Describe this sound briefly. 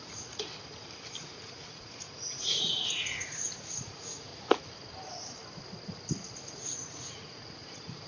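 A steady, high insect drone runs under scattered dry-leaf crackles and sharp clicks as macaques move and handle things in the leaf litter.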